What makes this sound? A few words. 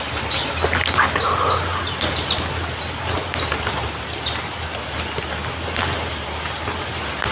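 wildlife calls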